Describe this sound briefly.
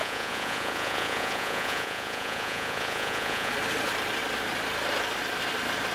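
Motorboat engine running steadily at cruising speed, a constant drone with a steady hiss of water and wind over it.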